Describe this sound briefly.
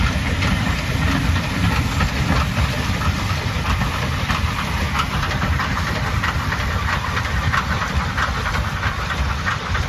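Steam-hauled passenger train of coaches passing, wheels rumbling and clattering on the track, fading gradually as it draws away.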